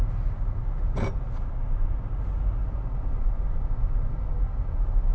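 Steady low rumble of road and engine noise inside the cabin of a moving Nissan sedan, with one brief click about a second in.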